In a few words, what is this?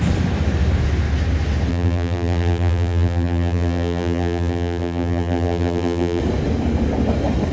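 train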